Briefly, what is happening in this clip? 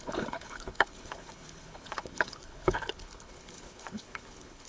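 Scuba diver breathing underwater.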